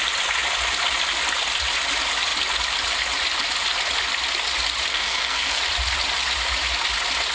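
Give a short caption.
Water rushing steadily at the wooden gates of a derelict canal lock, as water pours through or over them.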